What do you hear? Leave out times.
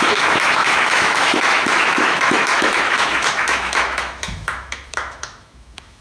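Audience applauding.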